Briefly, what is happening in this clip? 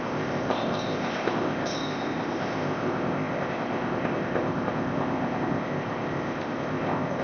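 Steady low mechanical rumble with a humming tone and a few faint metallic clinks, typical of a busy construction site.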